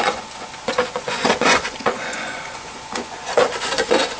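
Metal chassis of a tube radio being worked out of its bakelite case by hand: a series of scattered knocks, clicks and light scrapes, the loudest about three and a half seconds in.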